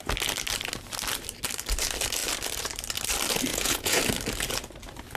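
Plastic trading-card pack wrapping crinkling and crackling as it is handled, in irregular bursts, loudest about three and three and a half seconds in.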